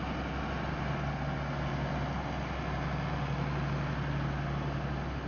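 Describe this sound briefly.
Massey-Ferguson 6170 tractor's Perkins six-cylinder turbo diesel engine running steadily.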